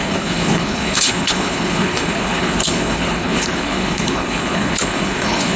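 Mouth sounds of eating a chocolate-and-nut-coated ice cream bar: a few short, sharp crackles and smacks as the hard coating is bitten, about a second in, near three seconds and loudest at five seconds. A steady low hum runs underneath.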